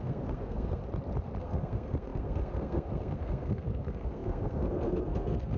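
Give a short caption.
Steady loud rumble and rattle of a LEGO train rolling along plastic track, heard from a camera riding on the train, with faint clicks scattered through it.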